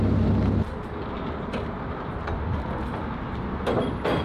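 Hyster forklift engine running steadily, cut off abruptly about a second in. Then quieter outdoor background with two sharp knocks near the end, the second the loudest.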